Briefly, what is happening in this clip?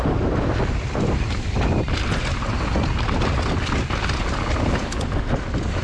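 Wind buffeting the microphone during a mountain bike ride, over the noise of knobby tyres on a dirt trail and scattered clicks and rattles from the bike.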